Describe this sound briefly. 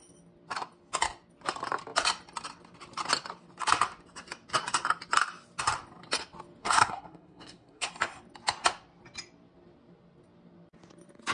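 Ceramic plates and dishes clinking and clattering against each other as a dishwasher is unloaded and the plates are stacked on a shelf.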